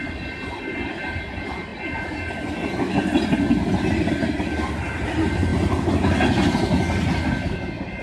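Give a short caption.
Freight train cars rolling past at close range.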